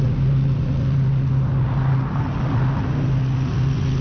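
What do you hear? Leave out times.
Walk-behind gas lawn mower engine running steadily under load as it cuts overgrown grass, with a constant low hum that swells a little now and then.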